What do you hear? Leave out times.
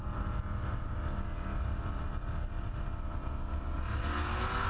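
Car engines accelerating hard at highway speed.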